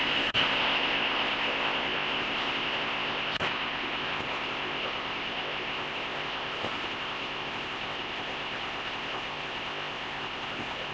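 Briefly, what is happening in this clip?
Steady rushing of river water: an even hiss that does not change, with no splashes or other distinct sounds standing out.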